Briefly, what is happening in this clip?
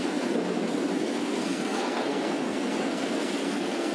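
Hot rolling mill for steel bar running: a steady, loud mechanical din from the rolling stands and roller tables as a red-hot steel bar is rolled and run out along the delivery channel.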